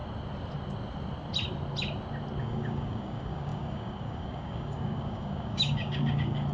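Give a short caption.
A bird calling.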